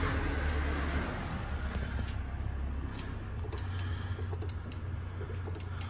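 Light, sharp clicks from hands working on a motorcycle's front hydraulic brake, a few a second and irregular, starting about halfway through, over a steady low hum.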